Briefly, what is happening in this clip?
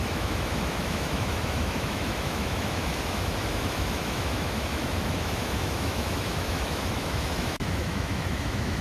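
The Rhine Falls: a large waterfall's loud, steady rush of white water pouring over rocks, an even noise with no break.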